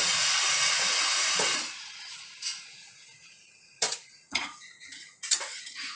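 Whole spice seeds dry-roasting in a stainless steel kadai: an even hiss for about two seconds, then a spoon stirring the seeds and knocking against the steel pan in several sharp clinks.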